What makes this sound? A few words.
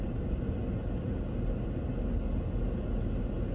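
car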